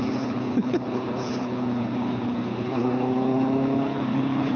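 Honda CBR650F's inline-four engine running as the motorcycle is ridden along at a steady pace. Its pitch rises gently about three seconds in as the bike picks up a little speed.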